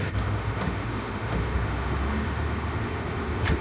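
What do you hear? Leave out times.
Clear slime with small coloured squares mixed in, pressed and kneaded by fingers: soft sticky squishing with a few sharp clicks and pops.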